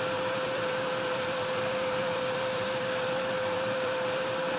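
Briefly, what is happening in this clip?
The exposed brushed motor of a Filter Queen Majestic canister vacuum is switched on and spins up to a steady high whine with a rushing air sound, running while a carbon brush seating stone is held against its commutator to reseat unevenly bedded carbon brushes.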